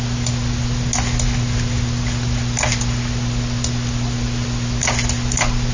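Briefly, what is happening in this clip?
Scattered, irregular clicks from a computer mouse and keyboard, sometimes in small clusters, over a steady low hum.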